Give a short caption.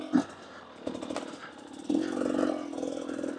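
KTM 250 EXC two-stroke enduro engine blipped in short, uneven bursts of throttle at low speed over rocky ground, with a few sharp knocks between the bursts.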